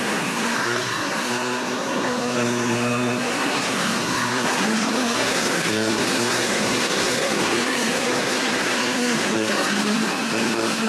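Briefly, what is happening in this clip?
Neuton battery electric lawn mower running as it is pushed across grass.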